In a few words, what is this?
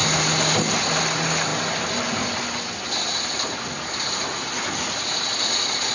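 engine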